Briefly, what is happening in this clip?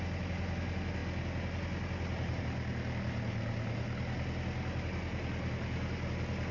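Mahindra Arjun Novo 605 DI-i tractor's four-cylinder diesel engine running steadily, a loud, even low hum.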